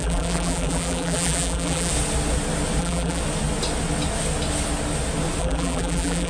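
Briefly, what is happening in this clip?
Steady roar of a commercial gas wok burner and kitchen blower with a constant hum, over sizzling in the wok. A few light clinks of a metal ladle against the wok.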